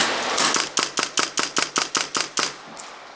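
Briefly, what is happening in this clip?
Airsoft gunfire: a few scattered shots.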